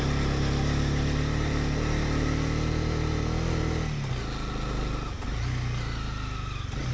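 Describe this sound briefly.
Honda CB300 motorcycle engine pulling under load on a steep climb, its note rising and falling with the throttle.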